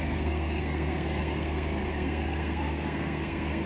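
Heavy crane's diesel engine running steadily with a constant low hum while it holds a steel bridge girder aloft.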